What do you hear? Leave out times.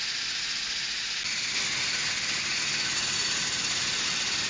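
Continuous electric coffee roaster running, with coffee beans moving along its stacked steel spiral trays: a steady, even machine noise.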